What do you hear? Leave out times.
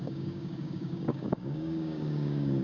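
Nissan Sunny van's engine running at the drag-strip start line.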